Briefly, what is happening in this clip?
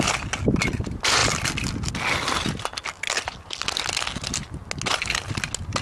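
Dr. Martens steel-toe boots stamping on and grinding the broken plastic pieces of a toy tram on asphalt: many sharp plastic cracks and snaps. There are a few longer crunching scrapes of fragments ground underfoot.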